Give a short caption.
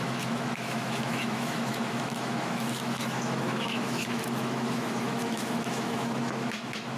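Fluted metal cake tins clicking and scraping against a knife and a steel sheet pan as baked coconut cakes are pried out and lifted.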